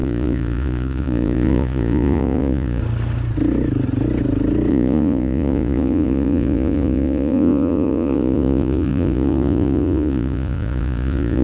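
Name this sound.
dirt bike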